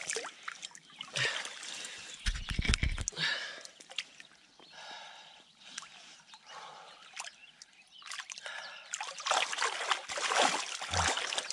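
River water sloshing and splashing around an angler's hands as a large asp is held in the current and released, the splashing growing livelier towards the end. A dull low thump about two and a half seconds in.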